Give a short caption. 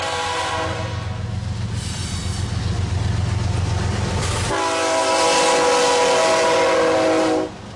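Diesel locomotive air horn sounding a chord in blasts as an Iowa Interstate GE ES44AC approaches and passes.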